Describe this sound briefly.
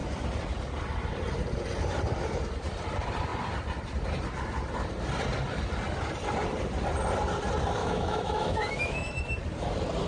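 Covered hopper cars of a Union Pacific freight train rolling past, giving a steady rumble of wheels on rail. Three brief rising high squeaks come through.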